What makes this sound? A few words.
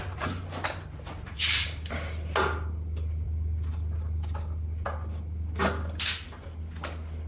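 cordless drill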